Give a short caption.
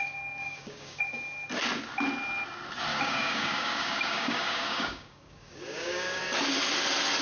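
iRobot Roomba 637 robot vacuum starting up with a few short beeps and clicks.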